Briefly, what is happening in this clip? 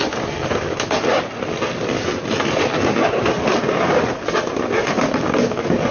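Latex balloons being handled: rubber rubbing and squeaking against rubber and hands, with fingernails scratching and picking at the balloon skin and knot, and scattered small sharp clicks.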